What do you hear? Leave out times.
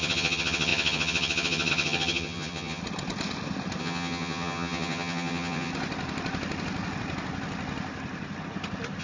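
Small engine of a concrete mixer running steadily while a roof slab is poured.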